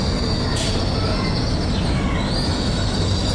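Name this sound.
ambience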